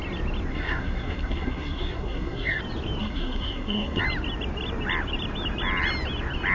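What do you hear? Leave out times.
Birds calling.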